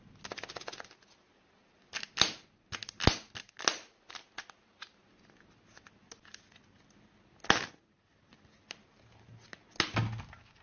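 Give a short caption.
Kinder Joy plastic eggs handled in short separate crackles and clicks with pauses between.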